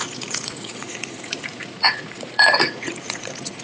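Chopped vegetables sizzling and crackling in hot olive oil in a frying pan as celery is tipped in to saute. A couple of short knocks or clinks sound about two to three seconds in.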